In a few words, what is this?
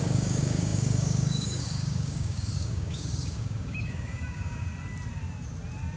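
monkey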